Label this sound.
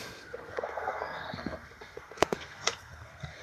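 footsteps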